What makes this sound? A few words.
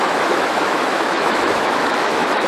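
river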